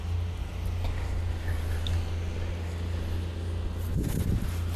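Steady low rumble of wind on the microphone, then near the end a single sharp crack of a golf iron striking the ball cleanly.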